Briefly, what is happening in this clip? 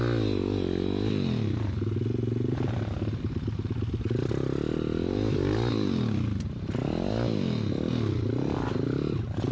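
A single-cylinder four-stroke pit bike engine, heard from on the bike.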